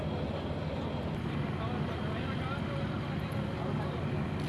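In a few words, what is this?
vehicle engine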